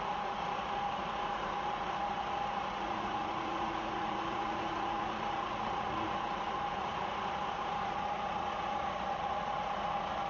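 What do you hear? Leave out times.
Variable-speed Series 1 Bridgeport knee milling machine running.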